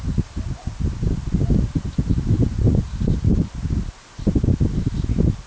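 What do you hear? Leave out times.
Carving knife shaving small slices off a wooden figure held in the hand, taking off bandsaw marks.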